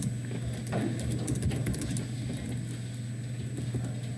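Computer keyboard typing: irregular keystroke clicks over a steady low hum.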